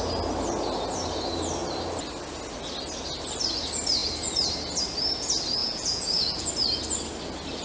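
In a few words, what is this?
songbirds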